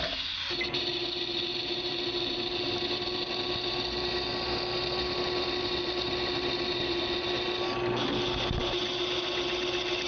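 A cut-off wheel grinder finishing a cut in steel plate, then, about half a second in, a drill press running steadily as its bit drills 7/16-inch holes through two tack-welded steel plates. A few sharp knocks sound about eight seconds in.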